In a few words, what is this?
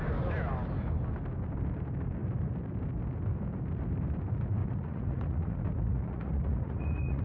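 rumble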